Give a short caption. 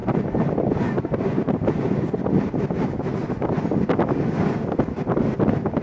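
Passenger train crossing a long bridge, heard from aboard: a steady loud rumble with a dense, irregular clatter of wheels on the rails.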